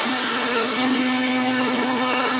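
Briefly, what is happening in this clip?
PhlatPrinter MKII CNC router cutting a foam sheet.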